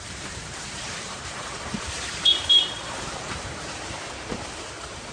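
Car driving slowly along a snowy street, a steady low rumble of engine and tyres, with two short high-pitched beeps about two seconds in.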